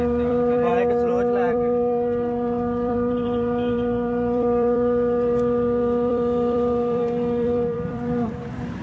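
A horn sounding one long, steady held note that cuts off suddenly near the end, with a few voices over it briefly about half a second in.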